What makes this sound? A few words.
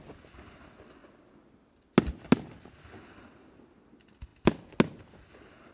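fireworks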